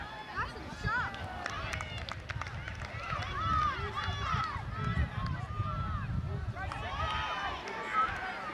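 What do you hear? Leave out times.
Several people shouting at once from the sideline of a junior rugby league game, with high-pitched calls overlapping and rising and falling.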